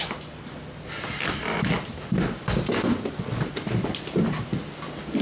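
Footsteps on a wooden floor with irregular knocks and the rustle of clothing as a coat is handled on a door hook, in a small room.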